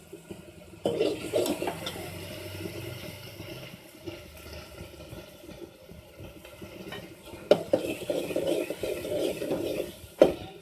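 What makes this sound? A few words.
stirring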